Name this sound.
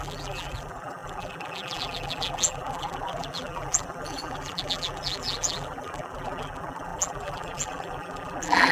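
songbird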